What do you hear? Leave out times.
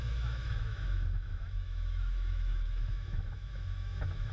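Off-road trial buggy's engine running hard under load as it crawls over rocks, heard from inside the open cabin as a heavy low rumble.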